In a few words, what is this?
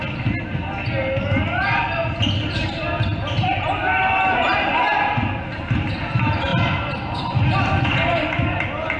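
basketball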